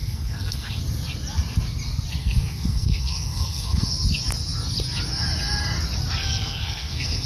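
Outdoor ambience: low wind rumble and handling knocks on the microphone, with a few sharp clicks and a faint distant animal call about five and a half seconds in.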